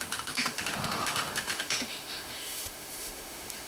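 Computer keyboard typing: a quick, faint run of keystrokes over about two seconds as a search term is typed in, then the typing stops.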